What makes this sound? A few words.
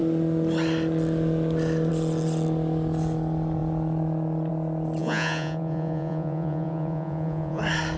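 engine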